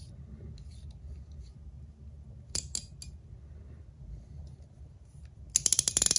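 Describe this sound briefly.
Gao Studios Chiz mechanical fidget ring clicking as it is handled.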